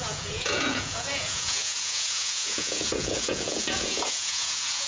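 Stir-frying in a wok: food sizzling hard in hot oil while the cook tosses it with a metal ladle. The sizzle swells about one and a half seconds in, with a few knocks of the ladle against the wok around the middle.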